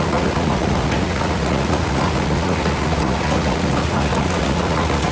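Egg frying in oil in a frying pan: faint, irregular crackling and spitting of the hot oil.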